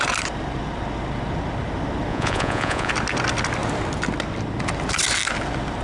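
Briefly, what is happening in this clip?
Scattered sharp clicks and short crackling bursts over a faint steady hiss, in irregular clusters with quiet gaps between them.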